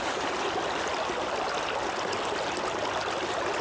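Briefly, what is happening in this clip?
Creek water rushing steadily through a metal river sluice box as a load of gravel washes down its mats.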